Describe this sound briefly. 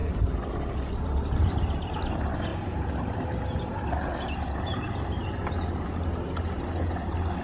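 Rowing boat under way on calm water.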